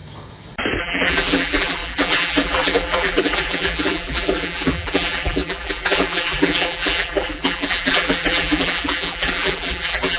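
A piglet and a small black animal scampering and wrestling on a hardwood floor. From about half a second in there is a rapid, irregular clatter of hooves and claws clicking on the wood.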